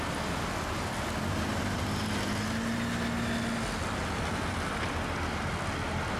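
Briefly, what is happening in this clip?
Steady city road traffic, cars and taxis passing.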